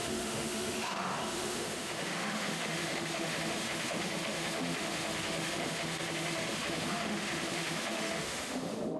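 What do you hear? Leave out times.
LNER A2 Pacific steam locomotive venting steam with a loud, steady hiss, and a few short knocks over the top.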